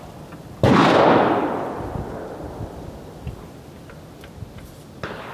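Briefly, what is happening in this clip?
Gunshots from other rifles on the range.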